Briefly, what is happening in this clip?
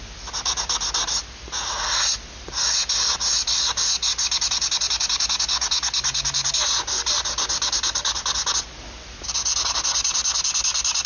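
Pen drawing on paper, with a close, scratchy run of quick strokes that breaks off for a moment several times.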